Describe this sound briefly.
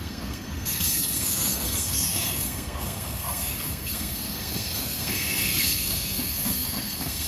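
Freight cars of a passing manifest train rolling by: a steady low rumble of steel wheels on rail, with high-pitched wheel squeal coming and going.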